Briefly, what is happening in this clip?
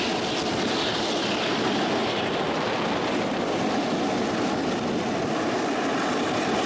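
Steam-hauled passenger train running at speed: a loud, steady rumble and rush of air with no separate beats.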